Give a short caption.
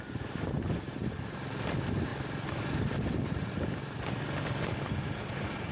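Motorcycle running along a road, with wind buffeting the microphone.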